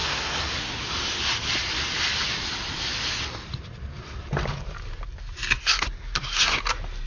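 Steady hiss of water being sprayed to wet down the work for about three and a half seconds, then a wet masonry brush scrubbing along an empty mortar joint in a series of short scratchy strokes, clearing out loose debris before tuck pointing.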